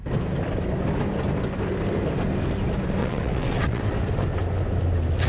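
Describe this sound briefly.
Off-road vehicle engine running steadily under load while driving over a rocky trail, its pitch rising and falling a little with the throttle.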